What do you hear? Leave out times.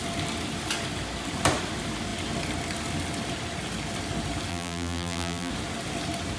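A steady hiss like sizzling, with a faint steady hum under it, from a tofu workshop beside a steaming pot of hot soy milk.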